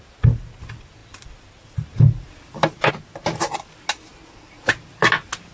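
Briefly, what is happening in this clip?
Clear acrylic stamping block being picked up and set down on the craft mat: a scatter of short clicks and knocks.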